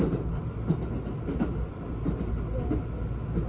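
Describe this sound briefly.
Kintetsu 19200-series limited-express railcar running at speed, heard from inside the passenger cabin.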